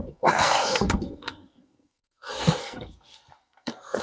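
Kia Rio's plastic dashboard being lifted out of the car: a short knock, then three bursts of scraping and rubbing as the panel is handled.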